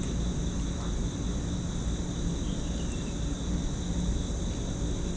WLD 2012: Bat swarm under the Waugh bridge, Houston, Texas - WLD: 2012: Buffalo Bayou's Night Buddies
Midnight on the bayou after many consecutive days of rain, under the Waugh Dr. bridge, Houston, Texas. Mexican Freetail bats, roaches, insects, crickets, frogs, night herons, cars, traffic..
Church Audio CA-14 omnis + binaural headset > Tascam DR100 MK-2